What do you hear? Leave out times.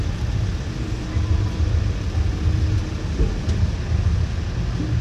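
Tow truck's engine running with a steady low rumble, with a few short metallic clicks from the towing gear.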